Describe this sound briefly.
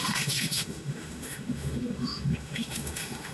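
Close-miked chewing and lip smacks of a person eating fried quail, with her fingers pulling at the meat.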